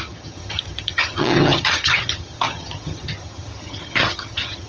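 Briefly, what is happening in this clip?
Scattered light knocks, clicks and scuffs of someone moving about and handling things on a concrete workshop floor.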